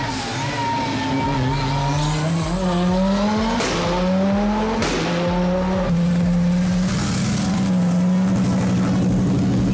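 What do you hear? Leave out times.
Car engine revving hard with tyres squealing, as in drifting.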